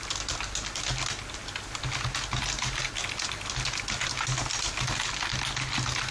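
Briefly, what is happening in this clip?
Computer keyboard typing in quick, irregular bursts of keystrokes with short pauses between them, over a low steady hum.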